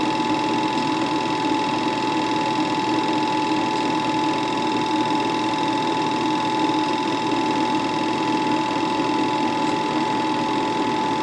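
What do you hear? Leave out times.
Film projector running: a steady mechanical whir with a constant whine that does not change.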